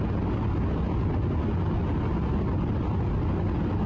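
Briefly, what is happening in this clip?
Steady low road rumble of a car driving at highway speed, tyre and engine noise heard from the moving car, with a faint steady hum underneath.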